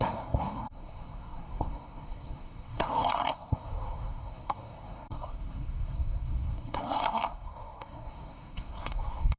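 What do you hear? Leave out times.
Shotgun shots at flying doves.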